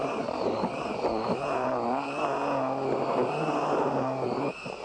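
Cordless drill with a paddle mixer running continuously, churning dry groundbait in a plastic bowl. Its motor whir wavers up and down in speed.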